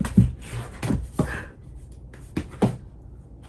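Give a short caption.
Cat scrabbling and thrashing inside a cardboard box.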